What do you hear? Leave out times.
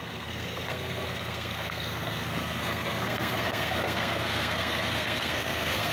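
2004 Ford F-150 4x4 pickup driving by on a gravel driveway: the engine running and tyres crunching over the gravel, growing louder as it approaches.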